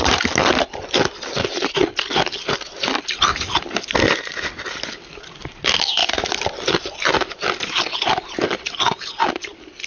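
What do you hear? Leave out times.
Ice being bitten and chewed: four bouts of loud crunching, each starting with a sharp bite and running on as dense crackling while the ice is chewed, with short quiet gaps between.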